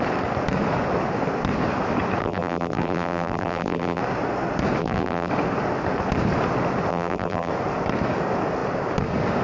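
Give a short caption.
Aerial fireworks shells bursting.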